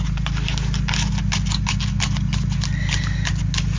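Quick light clicks and taps, several a second, from a disc-bound paper planner being handled on a table, over a steady low hum.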